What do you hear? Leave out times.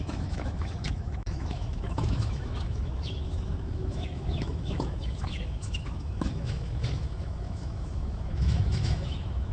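Tennis rally on a hard court: tennis balls being struck by rackets and bouncing, a string of sharp pops at irregular intervals over a low steady rumble.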